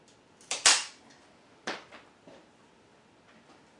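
Bonsai cutters snipping through a Japanese maple branch: a loud, sharp double crack about a second in, another snap near the middle, then a couple of smaller clicks as the blades work the cut.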